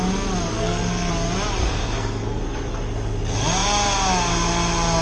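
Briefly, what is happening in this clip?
An engine running continuously at working speed, its pitch wavering up and down as the load changes.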